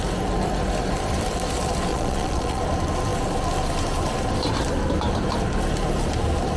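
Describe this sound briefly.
A metal ladle stirring and scraping fried rice around a steel wok over a steadily running gas burner, with a few sharper clanks of the ladle against the wok.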